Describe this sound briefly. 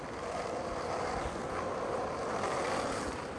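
Skateboard wheels rolling over street asphalt: a steady rolling rumble with occasional clacks of the board.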